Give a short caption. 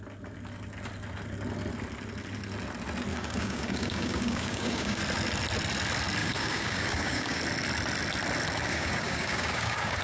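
Analog DC HO-scale model train running along the track.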